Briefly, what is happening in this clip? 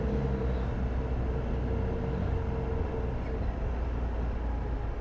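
Triumph Tiger Explorer 1200's three-cylinder engine under way, with wind and road noise.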